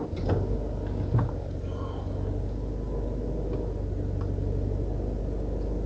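A 2021 Subaru Outback XT's 2.4-litre turbocharged four-cylinder engine starting about half a second in and settling into a steady fast idle of about 1,500 rpm, heard from inside the cabin. It starts right up, with one short click soon after.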